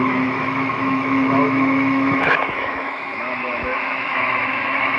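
Countertop blender running steadily, blending a smoothie of liquid and powder. A short click comes about two and a half seconds in, after which the motor's tone drops a little.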